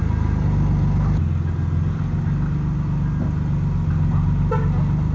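Heavy diesel engine of earthmoving machinery running steadily, its note dropping and getting heavier about a second in as it takes on load. A brief high chirp sounds about four and a half seconds in.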